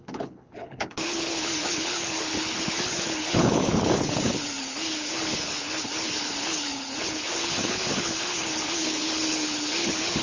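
Angle grinder with a wire cup brush stripping rust from a steel hammer head. It starts about half a second in and runs steadily, a loud hiss of wire on metal over the motor's hum, whose pitch dips as the brush is pressed in. It is switched off near the end and winds down.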